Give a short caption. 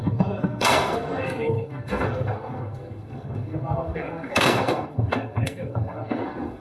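Foosball being played: the hard ball struck by the rod-mounted figures and knocking against the table, a series of sharp clacks and thuds.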